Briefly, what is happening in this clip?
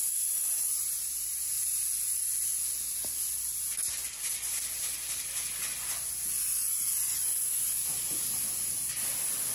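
Spray foam gun spraying foam insulation into wooden floor framing.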